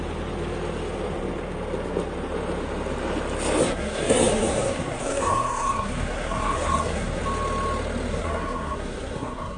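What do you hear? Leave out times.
Diesel engine of a JCB 535-95 telehandler running steadily and growing gradually louder.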